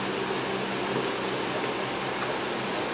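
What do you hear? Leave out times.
Steady machinery hum with a constant hiss, even throughout and without separate knocks.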